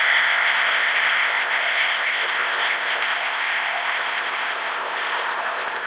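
Quadcopter drone's propellers and motors buzzing steadily in flight, heard from the camera mounted on the drone itself, with a droning hum whose pitch wavers slightly.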